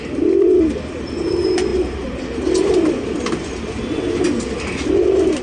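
Domestic pigeon cooing: a series of about five low coos, roughly one a second, cut off suddenly just before the end.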